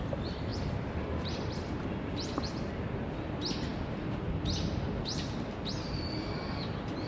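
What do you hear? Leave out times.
A songbird calling: a run of about nine short, quickly rising chirps.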